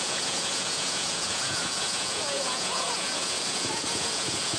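Steady high-pitched drone of insects in outdoor summer ambience.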